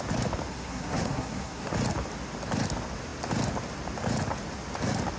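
Two-stroke chainsaw being pull-started: about seven quick, even yanks on the recoil starter cord, each a short whirring crank of the engine, without the engine catching.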